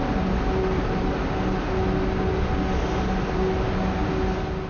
ITÜ Architechture bldg survey, Computer Lab
sonic survey of 18 spaces in the Istanbul Technical University Architecture Faculty
March 2010